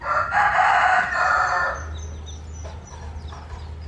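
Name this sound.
rooster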